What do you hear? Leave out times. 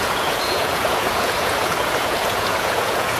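Steady rush of shallow flowing water.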